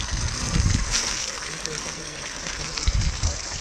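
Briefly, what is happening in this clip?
Running stream water, a steady rush, with a few low bumps on the microphone.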